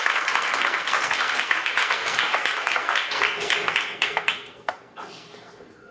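Audience applauding, dense clapping that dies away about five seconds in.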